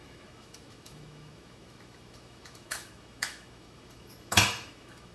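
Light clicks and taps of lightsaber hilt parts, metal and plastic, being handled and fitted together: two small clicks about three seconds in and a louder one about a second and a half later.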